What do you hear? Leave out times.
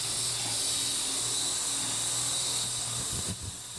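Saw cutting a round speaker hole in ceiling drywall. A steady whine alternates with stretches of rhythmic rasping strokes, and the cutting ends in a run of irregular knocks.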